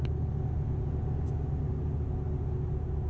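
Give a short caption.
Steady low rumble of a Mercedes-Benz truck's diesel engine and road noise, heard from inside the cab while cruising at motorway speed, with a faint steady whine over it.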